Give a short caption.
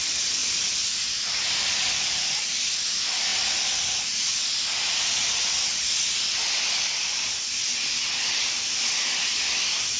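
Astro Euro Pro HE gravity-feed spray gun hissing steadily as compressed air atomises base-coat paint onto a car quarter panel.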